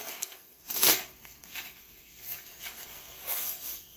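Rustling of the Eddie Bauer BC Evertherm jacket's thin 15D nylon shell as it is pulled on, with its arms pushed through the sleeves. The loudest rustle comes about a second in, followed by a few softer ones.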